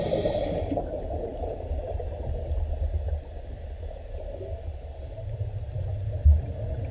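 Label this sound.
diver bubbles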